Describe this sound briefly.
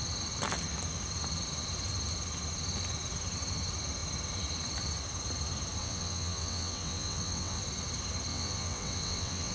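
Steady chorus of crickets trilling, two high continuous tones, with a few faint sharp clicks or snaps here and there.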